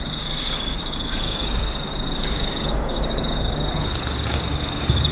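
An insect's steady, high-pitched trill, breaking off briefly about three seconds in, over faint low outdoor background noise.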